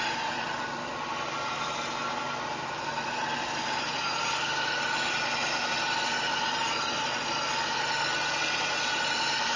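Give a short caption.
Bench belt sander running, a steady motor whine.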